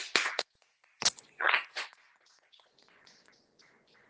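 A few people clapping briefly: a quick run of claps at the start, then a few scattered ones that trail off about two seconds in.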